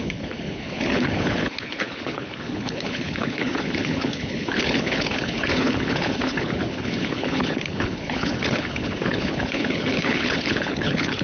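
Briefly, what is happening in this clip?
Mountain bike ridden fast down a dirt downhill trail: wind buffeting the microphone and tyres rolling over dirt and rocks, with many short clicks and rattles from the bike.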